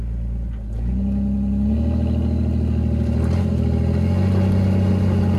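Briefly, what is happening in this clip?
2004 Jeep LJ's 4.0 HO inline-six running at low crawling revs as it climbs a rock ledge.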